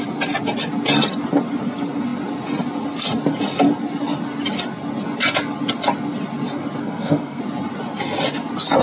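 Scattered clicks and light knocks as the plastic casing and parts of an opened portable CD player are handled and set down on a wooden table, over a steady low hum.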